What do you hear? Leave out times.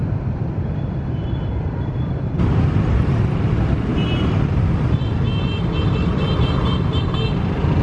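Dense rush-hour street traffic of motorbikes and cars running past, with a steady engine and tyre din and short repeated horn beeps now and then.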